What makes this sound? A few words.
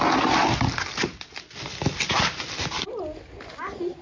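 grain sack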